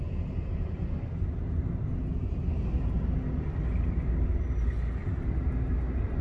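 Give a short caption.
Steady low rumble of a car driving, heard from inside the cabin: engine and road noise.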